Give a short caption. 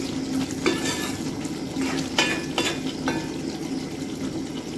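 Metal ladle stirring and scraping a thick curry in a cast-iron kadai.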